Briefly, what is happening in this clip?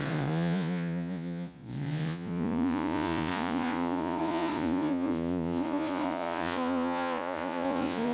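Rally-raid off-road racing cars driven hard on dirt and gravel stages, engines revving up and falling back through gear changes as they pass, with tyre noise on the loose surface.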